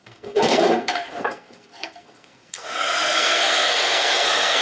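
Handheld craft heat gun switched on about two and a half seconds in, its fan blowing a steady rush of air to dry wet watercolour paper. A few brief handling sounds come before it.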